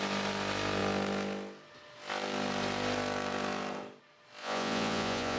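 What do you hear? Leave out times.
Handheld Tesla coil (Tesla gun) firing spark streamers into the air with a loud, harsh electric buzz.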